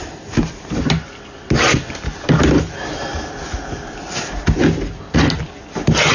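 Hands handling a Topps Inception cardboard box and hard plastic card holders on a tabletop: about eight light knocks and taps, spaced irregularly, with some rubbing between them.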